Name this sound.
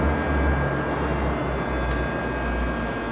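machinery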